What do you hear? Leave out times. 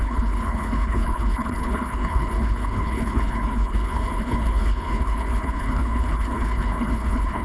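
Loud, steady wind rush buffeting the microphone of a handlebar-mounted camera during a fast bicycle descent, over the hiss of tyres on wet asphalt.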